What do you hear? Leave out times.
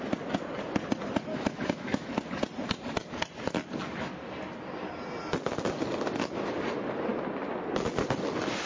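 Fireworks display.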